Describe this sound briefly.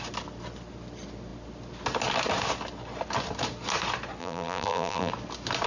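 Plastic bag of brown sugar rustling and crinkling as a spoon scoops sugar out of it, in several short bursts with quiet between.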